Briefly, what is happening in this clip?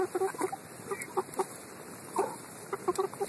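A flock of chickens clucking softly and on and off as they forage.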